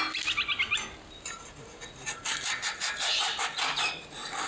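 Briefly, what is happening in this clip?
Small birds chirping in quick trilled runs. Later come light scrapes and clicks of a metal spatula sliding against the steel stove and tray under the pizza.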